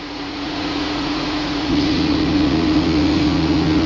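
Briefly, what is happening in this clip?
Motor-driven propeller turning inside a fabricated steel duct, running steadily with a constant hum over a loud whirring drone.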